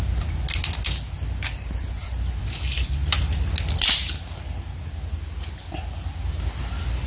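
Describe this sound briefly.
Dry wooden sticks snapping and clacking as they are broken and laid down: about half a dozen sharp cracks scattered through, over a steady high insect drone and a low rumble.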